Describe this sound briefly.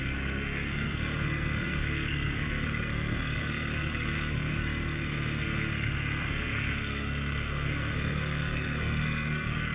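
Can-Am Outlander 450 L ATV's single-cylinder engine running steadily under way on a dirt trail, its pitch rising and falling gently with the throttle.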